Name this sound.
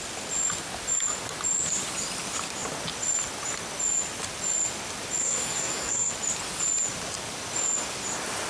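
insect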